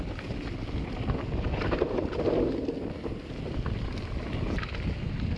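Wind rushing over a chest-mounted GoPro's microphone as a mountain bike rides down a rough trail: a steady low rumble with scattered clicks and rattles from the bike and tyres.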